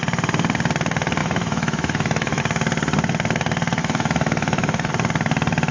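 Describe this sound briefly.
Small wooden boat's engine running steadily while underway at cruising speed, over a constant rush of water and wind.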